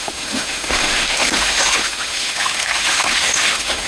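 A 1-inch hydraulic ram pump running: water rushes and spurts from the waste valve, which shuts with a sharp clack about every second and three-quarters. Its pressure tank has just been recharged with air.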